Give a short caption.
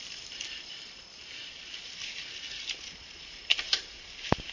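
Mountain bike clattering along a dirt trail, with half a dozen sharp knocks as it hits bumps and roots. Under it runs a steady, high-pitched insect drone.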